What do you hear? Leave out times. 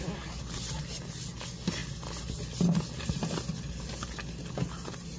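Wooden spoon stirring Alfredo sauce base in a pan, a stick of butter melting in it.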